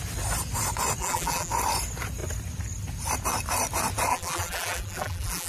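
Large curved knife scraping the scales off a whole catla fish on a metal plate, in short rasping strokes about three a second that grow louder in the second half.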